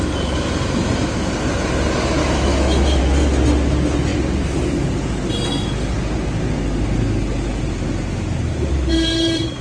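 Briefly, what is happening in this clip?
Engine and road noise of a moving vehicle heard from on board, a steady low rumble with scattered rattles and knocks.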